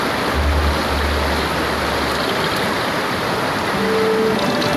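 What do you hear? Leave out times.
Fast river water rushing steadily over rocky rapids.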